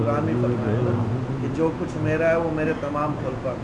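A man's voice intoning in long, drawn-out held tones that waver in pitch, like chanted recitation rather than ordinary talk.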